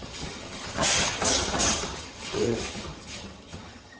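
Boxing gloves striking and blocking in a quick run of about four hits starting about a second in, the first with a dull thud.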